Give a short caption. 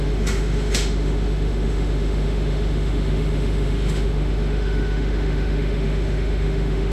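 Steady low idling hum inside a 2016 Gillig BRT transit bus.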